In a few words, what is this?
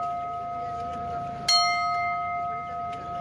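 bell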